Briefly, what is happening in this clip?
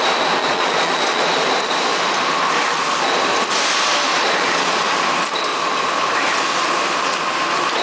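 Bubble film bag making machine running: a steady mechanical clatter under a high whine.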